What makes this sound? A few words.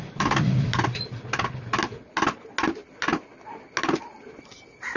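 mallet and chisel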